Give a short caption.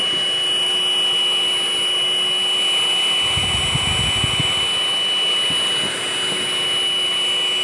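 Vacuum cleaner running with a crevice tool: a steady motor whine over rushing air, getting a little louder and softer as the nozzle is worked about, drawing up loose dirt and crumbs.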